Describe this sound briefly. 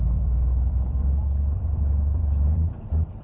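Komatsu crawler bulldozer's diesel engine running as it pushes soil, its low drone rising in pitch several times as it revs up under load, with a few brief drops.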